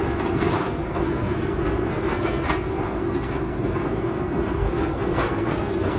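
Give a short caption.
Steady running noise of a train pulled by a Shay geared steam locomotive, with scattered sharp clicks from the wheels and track.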